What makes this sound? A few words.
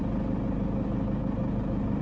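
vehicle engine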